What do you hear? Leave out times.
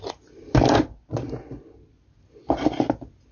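Hard plastic chainsaw top cover being handled and scraped: scattered clicks and scrapes.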